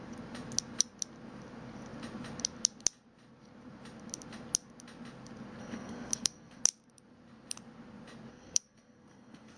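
Breakaway support material being cracked and peeled by hand off a small FDM-printed ABS plastic cup: about a dozen irregular sharp clicks and snaps, the strongest about two and a half, six and a half and eight and a half seconds in.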